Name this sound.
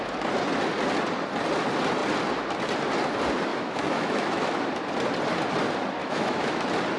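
crowd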